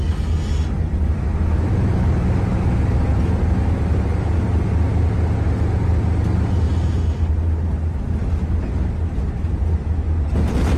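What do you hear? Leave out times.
Hino AK3HR Ranger bus diesel engine running with a steady loud low drone, and brief horn toots now and then.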